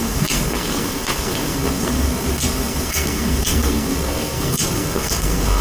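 A person swallowing a drink in gulps from a glass mug, each swallow a sharp throat click. There are about eight clicks at uneven intervals, half a second to a second apart, over a faint steady hum.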